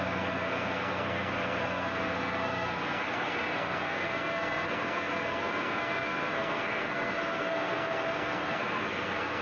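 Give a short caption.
MTZ 1221.5 tractor's diesel engine running steadily, heard from inside the cab while pulling a subsoiler through the field.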